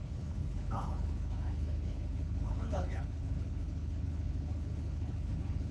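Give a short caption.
Tour boat's engine running with a steady low drone, heard from inside the cabin, with snatches of voices over it.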